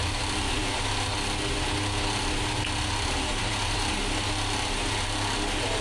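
Steady low hum and hiss, with one light clink of a spoon against a steel kadai about two and a half seconds in.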